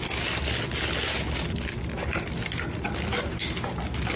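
Rustling and crinkling of plastic packaging, with scattered light clicks, as airsoft accessories are handled.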